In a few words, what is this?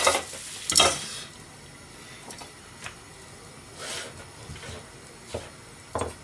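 kitchen knife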